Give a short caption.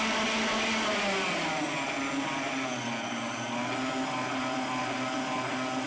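Electric stand mixer running at high speed with a steady whine, its balloon whisk whipping egg whites and sugar into meringue.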